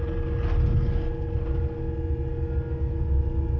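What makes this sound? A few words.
airliner cabin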